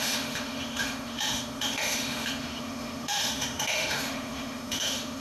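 Metal spoon stirring sprout salad in a stainless-steel bowl, scraping and knocking against the bowl's sides in irregular sharp clinks about once a second.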